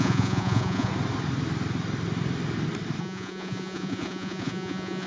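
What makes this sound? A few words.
vehicle engine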